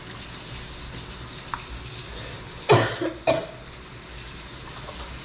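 A person coughs twice, about half a second apart, over a faint steady background hiss; the kitchen air is pungent with chili fumes from the sambal cooking.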